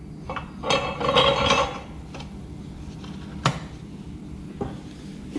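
Metal tools clinking and tapping against a wheel during a tire change: a cluster of ringing clinks about a second in, then a few single sharp taps.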